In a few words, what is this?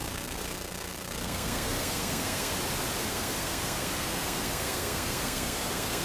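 noise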